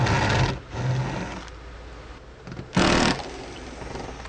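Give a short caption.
Cordless electric ratchet running in about four short bursts, spinning out 10 mm bolts from a car's rear hatch.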